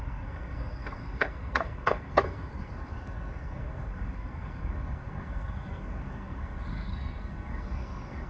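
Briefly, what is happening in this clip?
Outdoor ambience with a steady low rumble.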